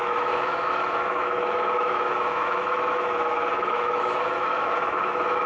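Small DC gear motor turning a rotary table, powered from a 12 V battery through a PWM speed controller: a steady mechanical whir at a constant pitch.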